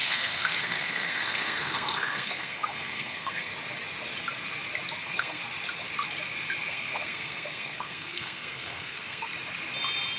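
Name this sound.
running water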